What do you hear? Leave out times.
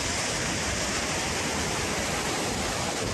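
Sea surf washing in with wind buffeting the microphone.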